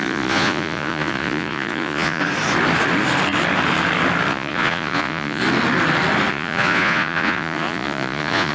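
Several racing motorcycle engines running and revving together, a loud steady engine din with pitches that waver up and down.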